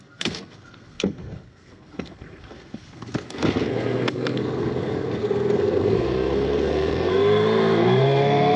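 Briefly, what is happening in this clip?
A few sharp knocks on the john boat.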